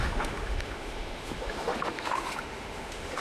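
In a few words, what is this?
kayak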